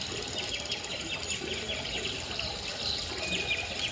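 Rapid bird-like chirps and twitters over a steady watery hiss, with a thin, high whistle-like tone held in the last second.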